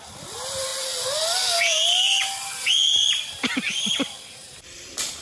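Zip line trolley running down its steel cable, a whine that rises in pitch as it picks up speed, with a child's high squeals and shouts over it.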